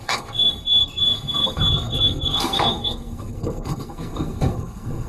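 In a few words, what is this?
tram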